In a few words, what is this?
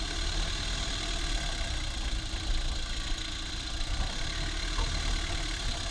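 diesel engine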